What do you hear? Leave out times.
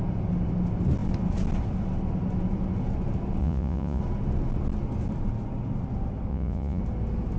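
Scania K230 UB city bus with a ZF gearbox running under way.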